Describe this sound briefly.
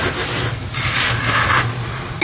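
Cooking pots and utensils being handled.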